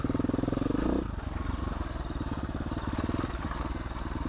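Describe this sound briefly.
A KTM dirt bike's engine running under the rider on the trail.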